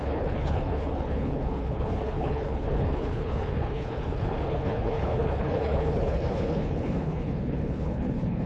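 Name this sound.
truck engine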